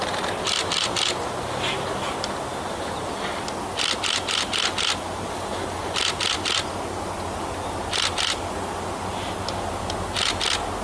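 Short runs of sharp clicks, one to five at a time and about four to five a second, repeating every couple of seconds over a faint steady background.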